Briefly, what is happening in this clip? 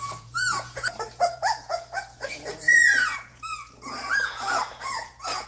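Two-and-a-half-week-old Doberman puppies whining and whimpering in many short, high cries that fall in pitch.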